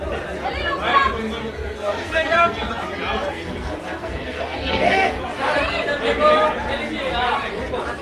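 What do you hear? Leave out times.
Overlapping chatter of many people talking at once, with no single voice clear.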